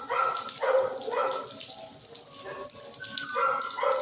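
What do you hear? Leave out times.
Dogs barking and whining in a shelter kennel in short echoing bouts, over a steady rush like running water.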